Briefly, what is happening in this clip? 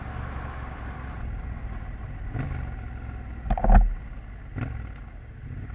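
Yamaha Ténéré 700's parallel-twin engine running as the bike rides along a rutted dirt track, with a steady rush of wind and tyre noise.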